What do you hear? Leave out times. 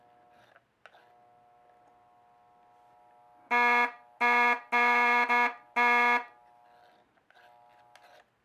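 Lionel toy train's sound signal giving a series of five short, loud blasts over the faint steady whine of the running train.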